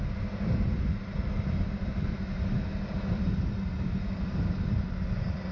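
Motorcycle riding at a steady speed: the engine hums evenly under heavy wind rush over the microphone.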